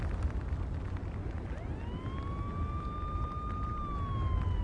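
An emergency vehicle's siren wails: about one and a half seconds in it rises quickly, holds a high pitch, then slowly falls, sounding the alarm as the pyroclastic flow comes down. Under it runs a steady low rumble with scattered crackles.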